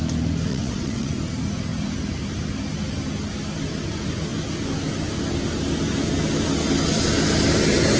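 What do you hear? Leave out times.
Road traffic.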